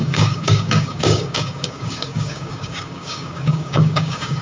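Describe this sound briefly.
Hands kneading and shaping bread dough on a floured stone worktop: soft rubbing with a scatter of short taps and pats.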